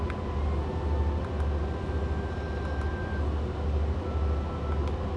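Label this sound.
hum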